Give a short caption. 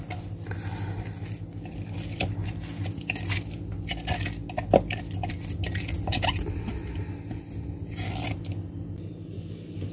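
Light clicks and scrapes of hands and a spoon working over a bowl of chopped vegetables while seasoning is added, over a steady low hum.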